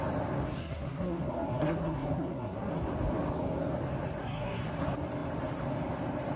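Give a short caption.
A high-pressure propane burner running steadily under a large crawfish-boiling pot of water at the boil, a constant low rush with no breaks.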